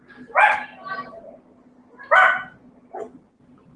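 A dog barking in the background, two main barks about two seconds apart with fainter yips between them.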